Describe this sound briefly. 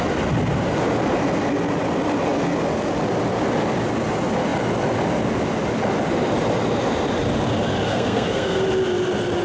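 Sotetsu electric train running close past a station platform.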